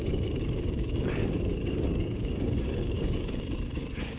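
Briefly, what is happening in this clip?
A 2017 KTM 300 EXC two-stroke enduro motorcycle heard from the rider's helmet camera, its engine running under changing throttle as it is ridden off-road. The revs rise and fall.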